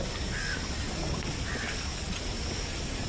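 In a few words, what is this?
hand milking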